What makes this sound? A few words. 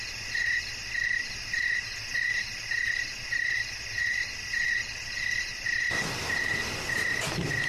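cricket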